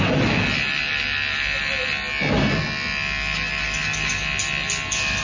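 Cordless electric hair clipper buzzing steadily as it trims hair around the ear and sideburn. Two louder bursts of noise come at the start and about two and a half seconds in.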